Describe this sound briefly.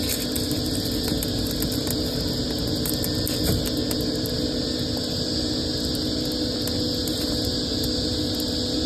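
Dry leaves crumpling and crackling as they are pushed into a small leaf-and-twig fire.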